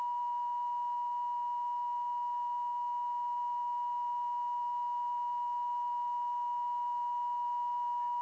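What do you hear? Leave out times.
A steady, unbroken test tone, a single pure beep held at one pitch: the reference tone that goes with colour bars.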